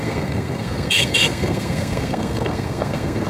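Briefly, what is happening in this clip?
City road traffic.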